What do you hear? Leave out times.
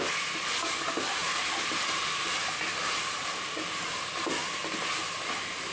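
Chicken sautéing in oil in an aluminium pressure cooker, sizzling, while a wooden spatula stirs and scrapes it, knocking against the pot now and then.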